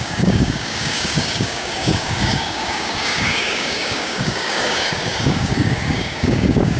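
Distant rumble of the two LMS steam locomotives 46233 Duchess of Sutherland and 6201 Princess Elizabeth working a train, heard with irregular low buffeting that grows heavier near the end.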